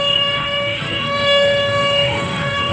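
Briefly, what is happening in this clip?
A vehicle horn held in one long, steady, high note over street traffic and crowd noise.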